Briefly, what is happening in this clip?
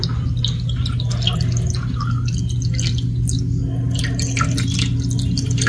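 Thin stream of water pouring from a glass carafe into the top fill grate of a BUNN coffee maker's reservoir, a faint, irregular trickle with small drips and splashes, over a steady low hum.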